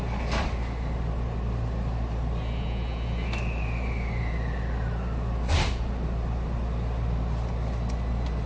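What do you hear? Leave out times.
JR West 223 series 6000-subseries electric train starting from a station, heard from inside the car.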